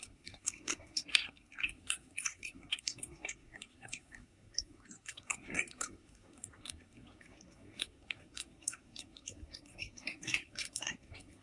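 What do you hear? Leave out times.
Ragdoll cats licking and smacking at a paste treat squeezed from a tube: quick, irregular wet clicks of tongues and mouths, fairly faint.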